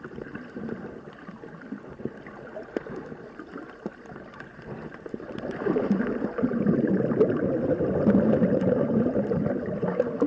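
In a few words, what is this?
underwater noise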